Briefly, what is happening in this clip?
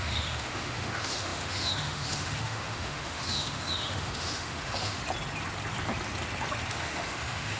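Water trickling steadily in a garden pond, with Rouen ducks splashing and dabbling at the surface as they hunt goldfish.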